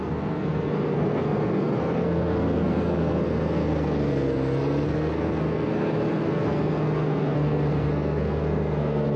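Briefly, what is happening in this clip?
Heavy diesel engines of farm machinery, tractors and a tracked excavator, running hard under load in deep mud.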